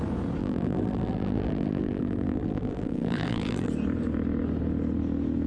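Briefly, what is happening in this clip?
Motorcycle engines running on the move with wind rushing over the microphone.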